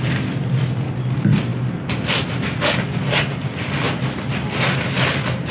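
Thin disposable plastic glove crinkling as it is handled: a run of short, irregular rustles, after a single thump about one and a half seconds in. A steady low hum underneath.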